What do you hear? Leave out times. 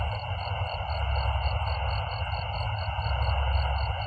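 Insect chorus, crickets among them.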